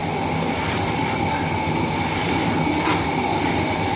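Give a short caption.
Rice boiling in beef stock in a large aluminium pot: a steady bubbling hiss as the liquid cooks down into the rice.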